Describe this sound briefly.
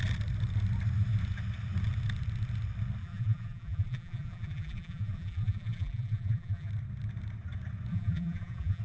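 Car engine running hard under load during a rallycross run on dirt, heard from inside the cabin as a steady low drone.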